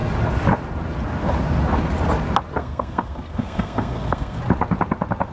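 Fireworks going off over a low rumble: a couple of sharp bangs in the first half, then a rapid run of crackling pops in the last few seconds.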